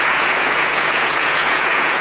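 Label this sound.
audience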